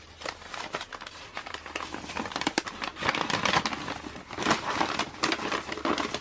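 Crumpled gray packing paper crinkling and rustling as it is pulled from a cardboard box and handled, in irregular crackles that come and go.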